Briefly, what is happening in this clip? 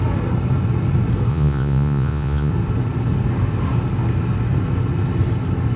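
A steady low rumble with a few faint metallic clicks from snap ring pliers working a stiff snap ring in a tractor's front planetary hub.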